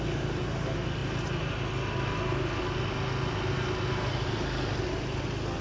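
A motor vehicle's engine running steadily with road noise while driving, an even low hum.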